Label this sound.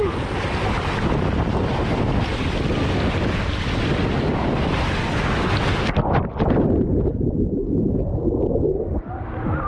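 waterslide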